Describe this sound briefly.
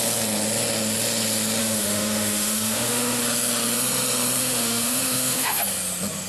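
Ford 9000 pulling tractor's diesel engine at full throttle, hauling a weight sled in a tractor pull.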